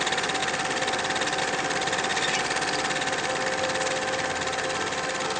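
Film projector running: a rapid, even mechanical clatter over a steady hum.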